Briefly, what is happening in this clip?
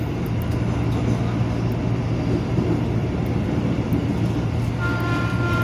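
Commuterline electric train running, heard from inside the carriage: a steady rumble of wheels on the track with a low hum.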